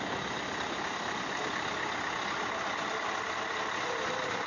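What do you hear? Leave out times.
Heavy trucks running with a steady, dense engine and traffic noise.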